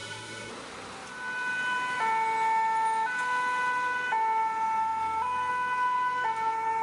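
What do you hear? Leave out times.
French fire service two-tone siren on a departing fire van, alternating between two notes.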